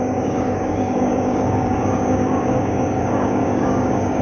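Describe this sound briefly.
Steady electric hum of an aquarium air pump driving a sponge filter, with a few faint short chirps over it.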